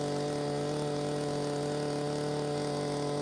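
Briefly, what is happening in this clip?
Mitsubishi TL26 brush cutter's 26cc two-stroke engine opened up from idle to full throttle and held at a steady high pitch.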